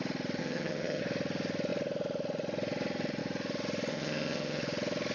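Small inboard engine of a bangka (Filipino outrigger boat) running steadily under way, a loud fast even beat.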